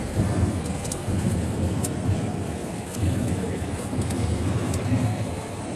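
Large crowd chattering, with wind buffeting the microphone in an irregular low rumble.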